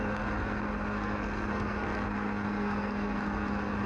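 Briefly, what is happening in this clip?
Quicksilver Sport 2S ultralight's pusher engine and propeller running steadily at cruise power, a constant drone, with wind rushing and buffeting through the open cockpit.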